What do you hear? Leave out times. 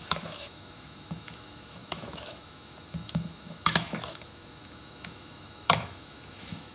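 Irregular light taps and knocks of a kitchen utensil against a mixing bowl of sweet potato pie filling.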